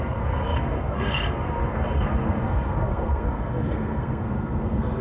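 Wind rumbling on the phone's microphone over distant city traffic, with a few short bird calls, crow-like caws, in the first couple of seconds.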